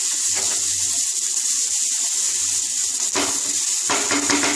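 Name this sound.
frying vegetables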